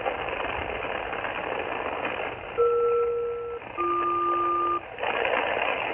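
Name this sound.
radio receiver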